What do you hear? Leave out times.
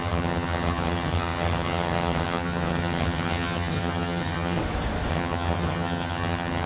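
Class 47 diesel locomotive with its Sulzer 12-cylinder twin-bank engine working as the locomotive pulls away and draws past.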